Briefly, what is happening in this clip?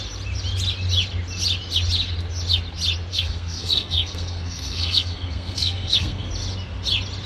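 Cockatiels chirping in an aviary: a dense, uneven run of short high chirps, with a low steady hum underneath.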